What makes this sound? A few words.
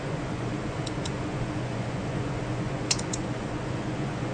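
computer mouse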